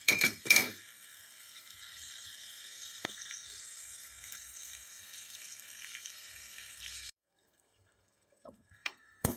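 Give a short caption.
Pork ribs sizzling in a sticky sauce in a nonstick frying pan, a steady faint hiss, with a few sharp clinks of a utensil against the pan.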